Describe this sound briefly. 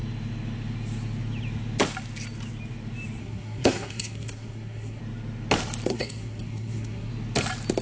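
An axe chopping into a log.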